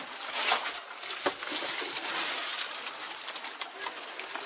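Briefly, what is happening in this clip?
Handling noises of someone climbing into a tractor cab.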